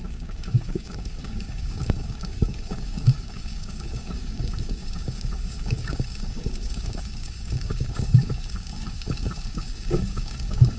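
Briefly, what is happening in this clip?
Underwater water noise: a continuous wash with bubbling and scattered clicks.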